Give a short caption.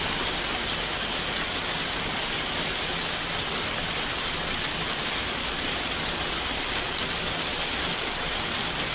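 Steady rainfall: an even, unbroken hiss.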